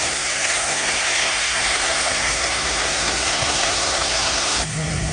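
Small waterfall spilling over rocks into a pond: a steady rush of falling water. It cuts off abruptly about four and a half seconds in, leaving a quieter hiss with a low steady hum.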